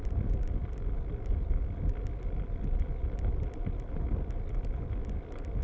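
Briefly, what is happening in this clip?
Wind buffeting the microphone of a rear-facing bicycle light camera while riding, over a steady low road rumble with scattered light ticks.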